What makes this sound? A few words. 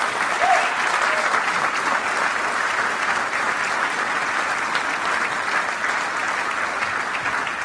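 audience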